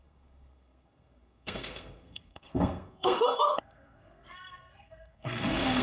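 A pop-up toaster springs up about one and a half seconds in, followed by loud human voices. Near the end an upright vacuum cleaner starts running with a steady noise.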